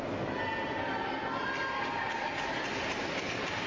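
Indoor ice rink ambience: a steady noisy hum of the arena, with a quick run of light clicks and scrapes from skates and sticks on the ice in the second half.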